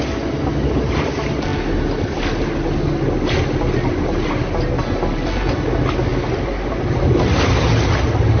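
A small boat's motor running under way, with water rushing past the hull and wind buffeting the microphone; it grows louder about seven seconds in.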